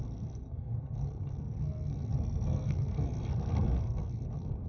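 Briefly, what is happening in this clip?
Car driving on a rough, narrow old road, heard from inside the cabin: a steady low rumble of tyres and engine.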